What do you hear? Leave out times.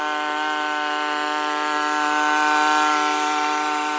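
Engine of a Honda self-propelled walk-behind mower, a single-cylinder four-stroke, running at a steady speed while it cuts grass. It makes one steady pitched hum that swells and fades a little as the mower moves across the lawn.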